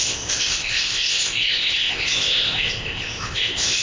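A flock of budgerigars chattering continuously, with many overlapping high chirps. The chatter dips briefly about three seconds in, then picks up louder again near the end.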